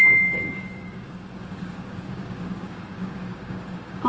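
A single bright ding right at the start: one clear high tone that fades away over about a second.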